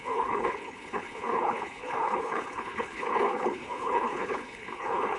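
Pleural friction rub heard through a stethoscope: a rough, grating rub that swells in even pulses a little over half a second apart, with short crackles through it. It is the sign of inflamed pleural layers, roughened by fibrin deposits, rubbing together.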